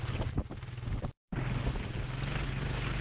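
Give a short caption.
Honda ATV engine running steadily as the four-wheeler rides through wet grass and mud, picked up close by a camera mounted near the front wheel, with wind and tyre noise.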